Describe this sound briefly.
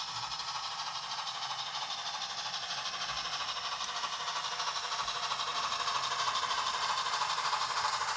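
Soundtraxx Tsunami sound decoder in an N-scale model steam locomotive playing steam locomotive sounds through its small onboard speaker, mixed with the rolling of a long string of model freight cars on the track.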